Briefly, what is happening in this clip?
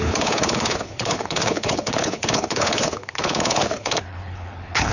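A low rumble.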